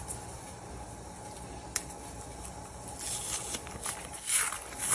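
Plantain skin being peeled off by hand: faint tearing and rustling in the second half, after a single small click about two seconds in.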